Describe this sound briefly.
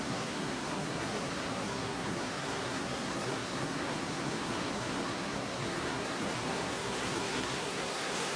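Sahalie Falls, a large waterfall, pouring into whitewater cascades: a dense, steady rush of falling and churning water with no breaks.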